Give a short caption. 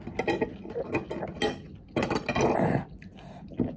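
A toddler's fork and spoon clattering against his plate: a run of light clinks and knocks.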